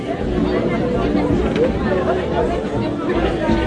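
Crowd chatter: many people talking over one another at once in a full room.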